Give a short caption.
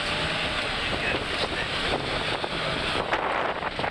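Off-road vehicle driving over a sandy, rutted desert track: a steady mix of engine and tyre noise with heavy wind buffeting on the microphone.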